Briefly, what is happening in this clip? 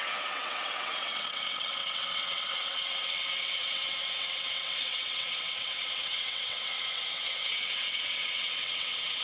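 Black & Decker 820 W angle grinder cutting through a hard stone slab: a steady, high grinding whine under load.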